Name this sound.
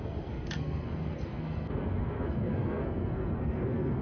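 engine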